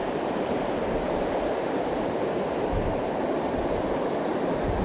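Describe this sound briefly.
Steady rush of a shallow river riffle, fast water pouring in small white rapids over a rock ledge.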